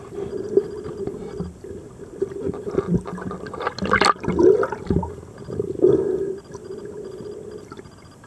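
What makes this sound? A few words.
scuba bubbles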